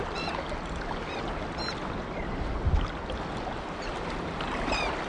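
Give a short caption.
Small waves lapping and sloshing in shallow surf, with wind rumbling on the microphone.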